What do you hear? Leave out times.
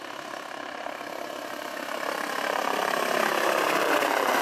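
Electric-powered Vario Bell 212 scale model helicopter with a 2.36 m rotor flying past.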